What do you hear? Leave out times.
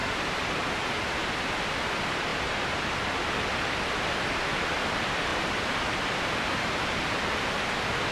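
Waterfall: a steady, even rush of falling water, with no separate splashes or other sounds standing out.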